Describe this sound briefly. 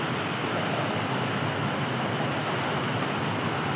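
Airport terminal concourse ambience: a steady, even wash of background noise.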